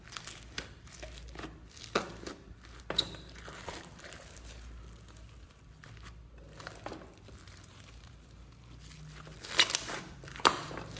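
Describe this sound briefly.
Floam slime full of foam beads being squished and kneaded together with clay by hand.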